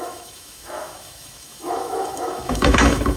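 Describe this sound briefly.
Wooden spoon stirring and scraping a thick fried onion and spice masala in a stainless steel pot, with sharp knocks against the pot.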